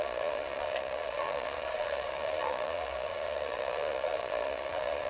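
Steady, even hissing noise with no beat or chuffing in it.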